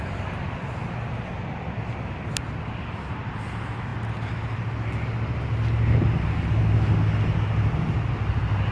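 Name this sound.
traffic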